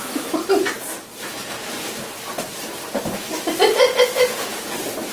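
Rustling and rummaging through a cardboard box filled with loose polystyrene packing peanuts, with a brief voice sound about four seconds in.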